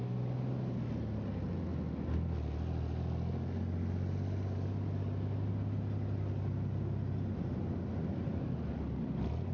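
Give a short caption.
BVP-1 infantry fighting vehicle driving, its UTD-20 V6 diesel engine running steadily under load.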